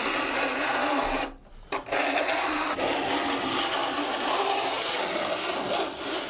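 A flat steel file run lengthwise along the tooth tips of a 4 TPI Disston D8 ripsaw, a steady metal-on-metal rasp in two long strokes, a short one and then a longer one after a brief pause. This is jointing the saw: filing every tooth down to the same height, shown by a shiny flat on each tip.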